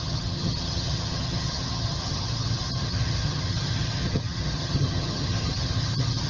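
Norfolk Southern diesel-electric freight locomotives approaching slowly, their engines giving a steady low rumble over a constant hiss, with a few faint clicks.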